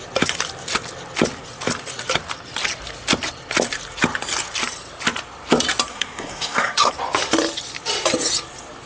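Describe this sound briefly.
Wooden pestle pounding red chillies and tamarind pickle in a stone mortar.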